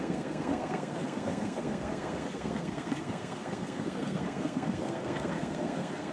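Steady running water, an even rush with no distinct splashes or knocks.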